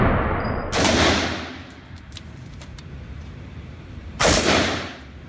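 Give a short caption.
Heckler & Koch HK93 semi-automatic rifle in .223 Remington firing four single shots, unevenly spaced.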